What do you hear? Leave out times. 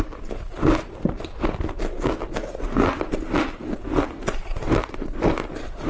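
Mouthfuls of crushed ice being chewed close to a clip-on microphone.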